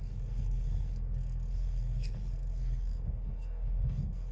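Boat engine running steadily at sea, a continuous low drone, with a faint brief high chirp about two seconds in.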